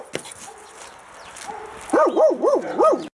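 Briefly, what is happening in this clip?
A dog barking in two runs of four quick, high yelps, each rising and falling in pitch.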